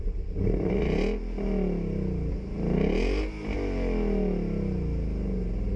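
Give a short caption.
2016 Ford Mustang GT's 5.0-litre V8 through its stock exhaust, at the tailpipe.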